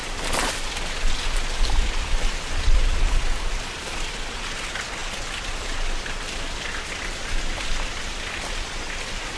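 Steady rain falling, an even hiss dotted with small sharp drop ticks, with some low rumbling now and then.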